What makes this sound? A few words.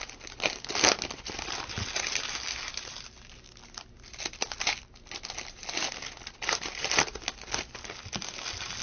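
card pack wrapper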